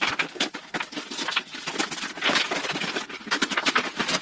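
Retail packaging of a trimmer head crinkling and crackling in the hands as it is pulled open, a string of short irregular crackles.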